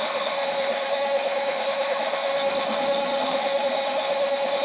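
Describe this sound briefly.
Mini lathe running under power, its motor and gear train whining steadily while a tool turns a small brass part held in the spinning chuck.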